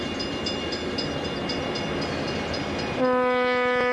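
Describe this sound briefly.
Union Pacific diesel locomotive approaching with a steady engine rumble.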